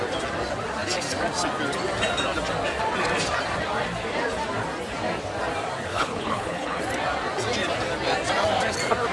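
Steady indistinct chatter of many restaurant diners, with a few brief clinks of cutlery on plates.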